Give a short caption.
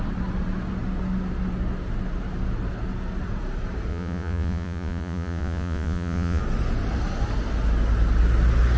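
City street traffic: engines and tyres running steadily.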